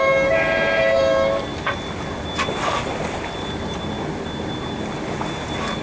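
A two-tone siren going back and forth between a lower and a higher pitch, stopping about one and a half seconds in. After that only wind and water noise, a few light knocks and a faint steady high tone.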